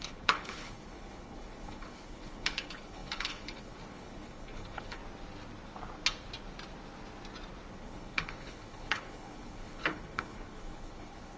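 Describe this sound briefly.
Cardboard box and plastic laptop cooling pad being handled: scattered light taps, scrapes and rustles.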